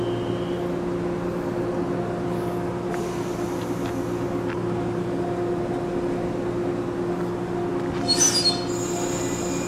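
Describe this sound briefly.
Shinano Railway 115-series electric train standing at a platform, its onboard equipment giving a steady electrical hum.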